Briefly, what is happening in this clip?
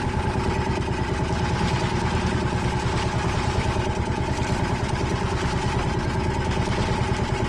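Boat engine running steadily at a constant speed.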